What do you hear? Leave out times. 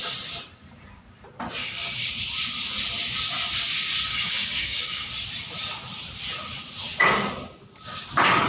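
A paintbrush scrubbing in a plastic watercolour palette to pick up paint: a steady scratchy rubbing in two stretches.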